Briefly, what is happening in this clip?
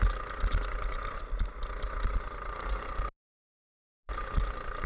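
Go-kart engine running flat out around a track, heard from on board, its note rising and falling with the throttle through the corners over a heavy rumble of wind and vibration on the mic.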